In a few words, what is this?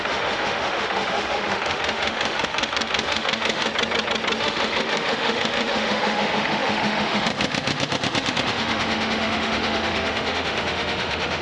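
tractor engine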